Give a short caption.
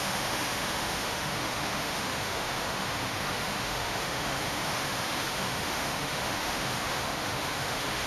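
Gusty storm wind rushing through palm fronds and bare trees, buffeting the microphone.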